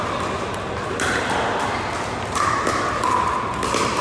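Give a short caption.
Pickleball paddles striking plastic balls.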